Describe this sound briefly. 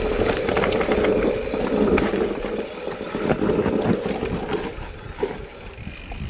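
Mountain bike riding down a dirt singletrack: tyres rolling and crunching over dirt and leaves, with the chain and frame rattling and knocking over bumps.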